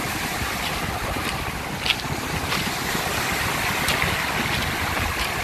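Storm surf breaking and washing up a pebble beach, with wind buffeting the microphone and occasional sharp clicks.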